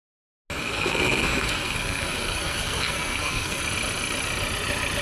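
A motor vehicle running steadily, a continuous engine and road rumble. It starts after a half-second gap of silence just after the start and swells slightly about a second later.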